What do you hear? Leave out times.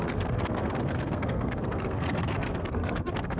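Wind buffeting the microphone, loud and steady, with the rumble of a vehicle driving on a dirt road.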